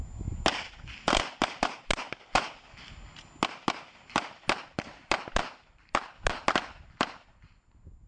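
Handguns firing a rapid, irregular string of about twenty shots, some close together, stopping about seven seconds in, with one last shot near the end.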